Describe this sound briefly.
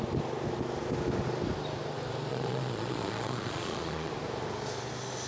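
Wind noise on the microphone over a steady low hum.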